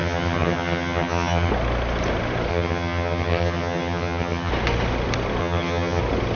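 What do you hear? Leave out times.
Road vehicle engines idling with a steady low hum, over general traffic noise.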